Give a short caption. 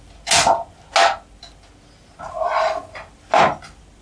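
Hands handling and setting down a small plastic module box, coiled cables and a small aluminium enclosure on a tabletop: four sharp knocks with a brief scraping rustle between the third and fourth.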